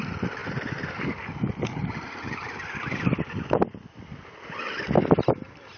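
Team Associated T4 RC stadium truck with a Novak 5.5 Ballistic brushless motor driving on a loose gravel-and-dirt slope: a faint electric motor whine over the crunching and crackling of its tyres on the gravel, with a louder scrabble of tyres about five seconds in.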